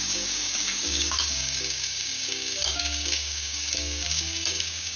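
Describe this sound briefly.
Food frying in a hot pan.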